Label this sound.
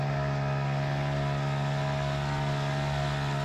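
outboard motor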